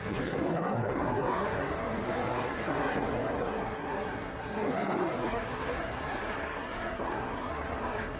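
Steady wind noise buffeting the microphone of a camera travelling along a road, swelling about half a second in and again about four and a half seconds in.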